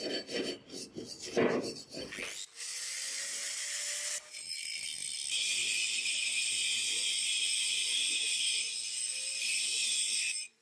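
Quick scraping strokes of a hand tool across a steel axe blank, then an angle grinder with a flap disc grinding the steel in a steady high hiss, with a brief break about four and a half seconds in. The grinding cuts off shortly before the end.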